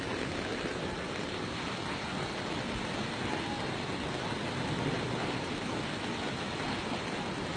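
Steady, loud rushing of a flash-flood torrent, muddy water pouring down a rock cliff face in a rainstorm.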